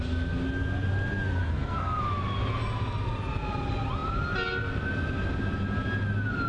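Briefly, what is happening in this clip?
Fire rescue vehicle's siren: a short fast yelp.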